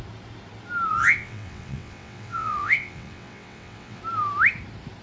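Ringneck parakeet giving four short whistles about a second and a half apart, each a slight dip followed by a quick upward sweep.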